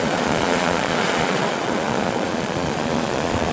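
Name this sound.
waterfall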